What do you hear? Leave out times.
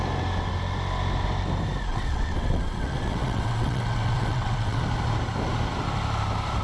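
BMW K75 motorcycle's three-cylinder engine running at low speed through town streets.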